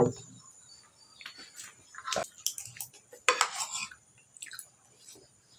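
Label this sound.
spoon and plate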